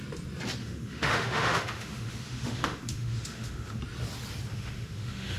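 Light clicks and rattles of a hand tool working at the radiator hose under the hood, with a short rustling rush about half a second in, over a steady low hum.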